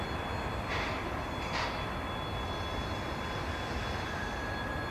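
LV-class 2-10-2 steam locomotive running at low speed, with two sharp exhaust chuffs about a second and two seconds in, over a steady low rumble of the engine and running gear.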